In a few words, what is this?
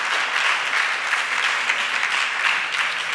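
crowd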